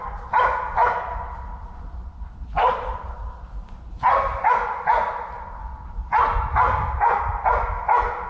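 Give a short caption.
Hunting dogs barking on a driven wild boar hunt, in repeated bouts of two to five barks each with a short echo, typical of dogs working the game through the forest.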